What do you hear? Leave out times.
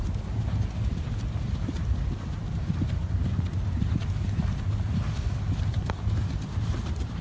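Hoofbeats of a ridden horse cantering on arena sand.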